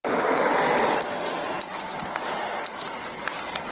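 Rustling handling noise with scattered small sharp clicks from a plastic lighter and a cardboard cigarette pack being handled, heard through a body-worn camera's microphone.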